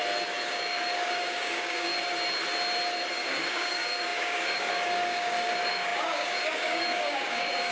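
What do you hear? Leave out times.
Shark cordless stick vacuum running steadily on a hardwood floor: a steady rush of air with a high thin whine and a lower hum that wavers slightly.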